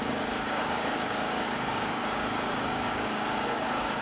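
A small engine running steadily, an unbroken drone.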